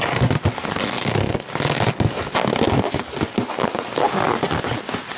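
Irregular crackling and tearing noise, dense with sharp clicks and one brighter hissing burst a little over half a second in, cutting off suddenly at the end.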